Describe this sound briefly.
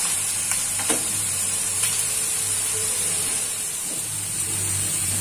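Potato and sago-flour patties frying in shallow oil on a nonstick tawa, a steady sizzle, with a few light scrapes and taps of a steel spatula pressing them.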